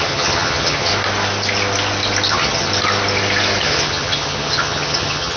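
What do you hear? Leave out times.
Aquarium water trickling and dripping at the surface with many small irregular splashes, over a steady low hum from the tank's filter running.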